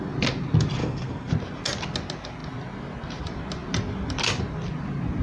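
A black picture frame being handled and set against wooden boxes on a table: a few sharp clicks and light knocks at uneven intervals, loudest about a half, one and a half and four and a half seconds in.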